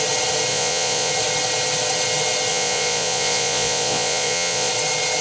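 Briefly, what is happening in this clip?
Sweet soy simmering sauce boiling hard in a frying pan, a steady bubbling hiss as the sauce is reduced.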